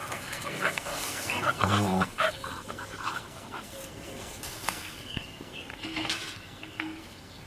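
Dogs panting and scuffling through grass as they play-wrestle, with a brief pitched vocal sound about one and a half seconds in.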